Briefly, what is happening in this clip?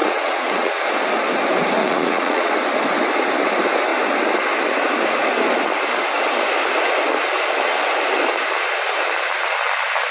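Ocean surf breaking and washing on a beach: a steady rushing that swells and eases slowly.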